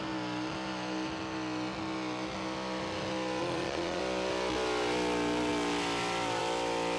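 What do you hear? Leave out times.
Pro stock 4x4 pulling truck's big-block V8 (single four-barrel carburetor, 510 cubic inch limit) running at full throttle under load as it drags the weight-transfer sled, held at a steady high pitch.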